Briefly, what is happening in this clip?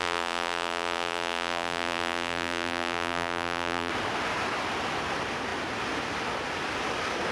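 Jet noise from a Qantas Airbus A380's four Rolls-Royce Trent 900 turbofans as it lands and rolls out.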